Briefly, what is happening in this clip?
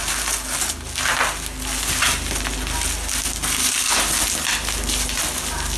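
Plastic bubble wrap crinkling and crackling irregularly as it is handled and pulled off a wrapped part.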